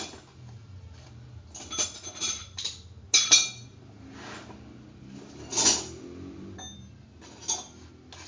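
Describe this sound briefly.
Metal hand tools, wrenches and sockets, clinking and clanking against each other and the floor as they are handled, in irregular knocks.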